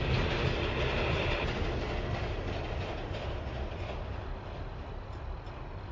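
Freight train of tank cars and covered hoppers rolling by, its wheels rumbling and clacking on the rails, the sound fading steadily as the end of the train moves away.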